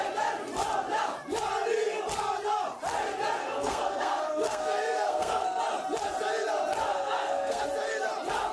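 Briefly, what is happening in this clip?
Sina zani matam.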